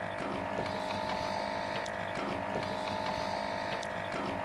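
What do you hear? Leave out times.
A small motor or pump runs with a steady hum made of several held tones.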